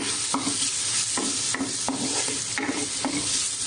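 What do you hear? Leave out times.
Chopped onions sizzling in a little oil in a kadhai, stirred with a wooden spoon that scrapes and knocks against the pan many times.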